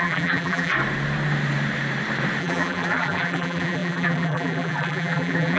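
Steady rush of wind and water aboard a sailboat under sail, with a few sharp clicks or knocks, one about half a second in and a pair near the end.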